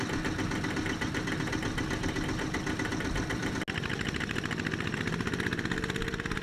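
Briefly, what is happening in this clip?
Kubota RT120 power tiller's single-cylinder diesel engine running steadily while hauling a loaded trailer.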